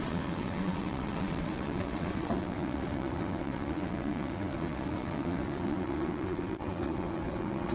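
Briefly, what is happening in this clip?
Automatic carbon block filter packing machine running: a steady mechanical whir with a few sharp clicks.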